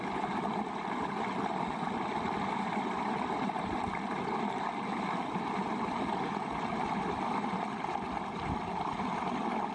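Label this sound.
stream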